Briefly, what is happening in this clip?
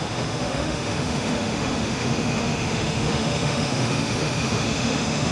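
A three-piece aerosol can-making line running at its Soudronic ABM 150 resistance welder. It makes a steady machine din with a few held tones and fast, dense ticking.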